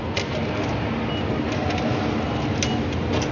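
Reserved-seat ticket machine's mechanism clicking and ticking irregularly as it processes the confirmed seat reservation and readies the ticket, over a steady low hum.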